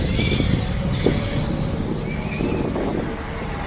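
HS18322 1:18 scale 4WD RC buggy driving on grass: its brushed RC380 electric motor gives a faint whine that rises and falls with the throttle over the noise of the drivetrain and tyres. Loudest at the start, fading as the car drives away.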